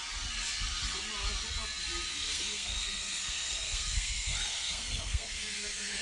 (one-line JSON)
{"title": "Eichenstraße, Elsdorf, Deutschland - Werkstattgeräusche", "date": "2019-07-20 13:00:00", "description": "Werkstattgeräusche. Eine Flex in Verwendung in der Werkstatt des Lüttenshoff", "latitude": "53.27", "longitude": "9.40", "altitude": "35", "timezone": "Europe/Berlin"}